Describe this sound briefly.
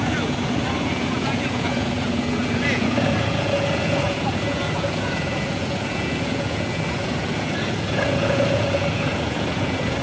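Engines of army troop trucks running steadily.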